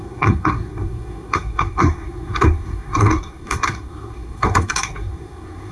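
Irregular clicks and taps, about a dozen, from hands handling wires and parts inside the opened plastic casing of an induction cooktop.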